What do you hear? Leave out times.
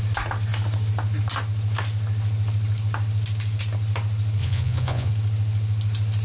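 Steady, loud low hum, with scattered sharp clicks and knocks from a chef's knife and lobster shell on a plastic chopping board as a freshly killed lobster is cut and broken apart.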